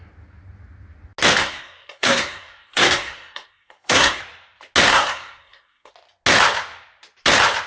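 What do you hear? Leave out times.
Semi-automatic 9mm AR-15-style carbines firing single shots, each with a short echo in a covered shooting range.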